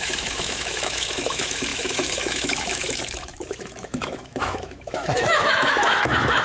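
Water pouring out of two upturned glass jugs into plastic tubs: one is swirled into a vortex so it empties in a fast, unbroken stream, while the other, held straight up and down, chugs as air bubbles in. The loud flow drops away about three seconds in as the swirled jug runs empty, and loud laughter follows from about four and a half seconds in.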